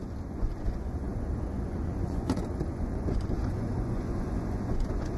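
Road and engine noise inside a moving car's cabin: a steady low rumble, with a single brief click about two and a half seconds in.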